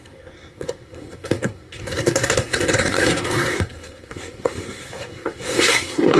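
A cardboard parcel being cut and torn open: rasping stretches of tape and cardboard being cut and ripped, twice, with handling clicks and one sharp knock about six seconds in.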